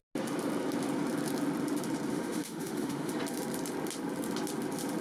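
Charcoal forge fire burning hard under forced air, a steady rush with many small crackles of sparks and burning coals.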